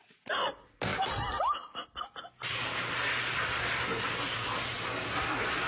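A few sudden loud knocks and clatters with a short rising squeal, then, about two and a half seconds in, a pet grooming dryer starts blowing through its hose: a steady loud rush of air over a low hum.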